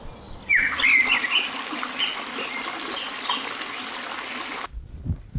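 Birds chirping in short quick calls over a steady hiss of outdoor background noise. The sound cuts off abruptly about four and a half seconds in.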